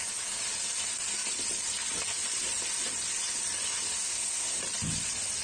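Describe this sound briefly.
Ginger-garlic paste sizzling in hot oil in a metal karahi: a steady frying hiss that slowly fades, with a wooden spoon stirring and a few clicks of the spoon against the pan.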